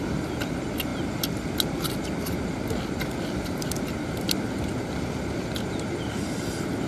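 A person chewing close to the microphone: scattered, irregular sharp mouth clicks and smacks over a steady low rumble.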